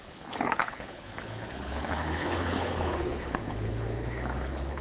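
Skateboard wheels rolling over rough wet asphalt, a steady low rumble that sets in about one and a half seconds in, after a few sharp clicks.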